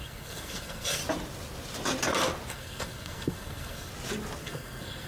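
A few short knocks and clatters of kitchenware being handled, the loudest a cluster a little over two seconds in.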